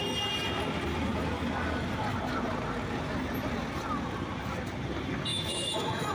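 Busy street traffic noise, with a vehicle horn sounding in the first second and again just before the end, and voices in the background.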